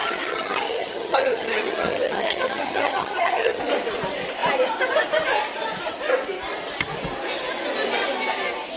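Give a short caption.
Crowd chatter: many people talking at once in a large hall, a steady babble of overlapping voices.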